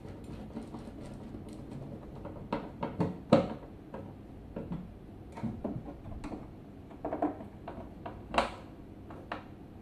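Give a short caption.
Metal TV wall-mount bracket being screwed onto the plastic back panel of a TV with a hand screwdriver: irregular clicking, scraping and rattling of screws and metal, with a few sharper knocks.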